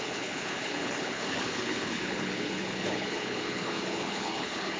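Xiaomi Mi robot vacuum cleaner running with a steady hum.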